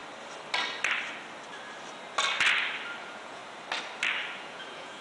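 Three pairs of sharp clicks, the two in each pair about a third of a second apart, each with a short ring: carom billiard balls being struck and clicking against each other on other tables in the hall.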